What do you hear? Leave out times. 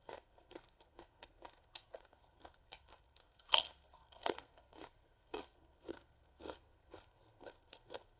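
Close-up crunching and chewing of a crisp toasted rice cracker (bánh đa) eaten with green mango salad.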